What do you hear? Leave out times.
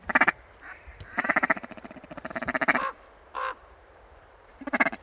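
Mallards quacking in scattered bursts, some single quacks and some fast chattering runs.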